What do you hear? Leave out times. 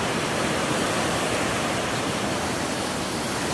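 Ocean surf.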